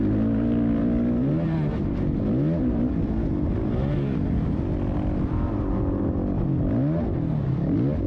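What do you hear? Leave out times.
Motocross dirt bike engine, revving hard and falling back over and over as the bike accelerates and slows around the track.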